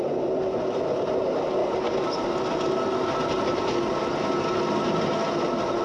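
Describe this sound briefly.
7¼-inch gauge miniature mining locomotive running along its track with a steady hum and the sound of its wheels on the rails.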